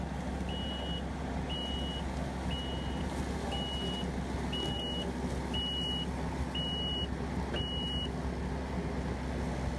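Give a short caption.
Kubota SVL90-2 compact track loader's diesel engine running steadily under load while it works an AFE SS Extreme mulcher head.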